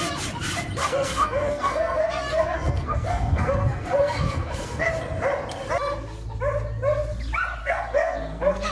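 A dog barking in a fast, unbroken run of short yelping barks, about two or three a second: territorial barking at a large strange dog that has come up to the garden wall.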